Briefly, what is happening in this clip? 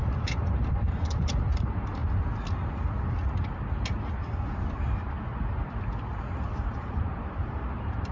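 Scattered light clicks and taps of a hand tool on a Chevy distributor while its cap and rotor are being changed, over a steady low rumble.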